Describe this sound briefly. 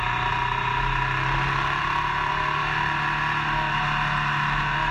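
Motorcycle engine running at a steady cruise, mixed with heavy wind and road noise.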